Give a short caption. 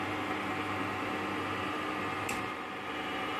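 Sajo milling machine running steadily after being switched on: an even motor and gearbox hum with a few steady whining tones.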